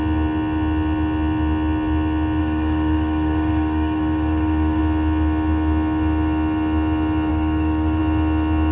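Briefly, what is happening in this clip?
Cabin sound of a Boeing 737-800's CFM56-7B turbofan engines at climb power after takeoff: a steady, loud hum with several held tones over a low rumble.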